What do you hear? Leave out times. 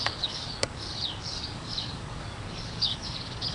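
Small birds chirping.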